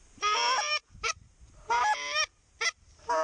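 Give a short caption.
Goose honking: many short, loud honks in quick runs with short gaps between them.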